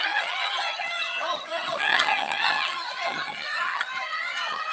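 Several high, excited voices shouting and cheering over one another from players and spectators at a soccer match, with no single clear words.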